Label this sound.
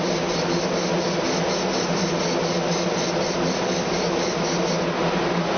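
spray gun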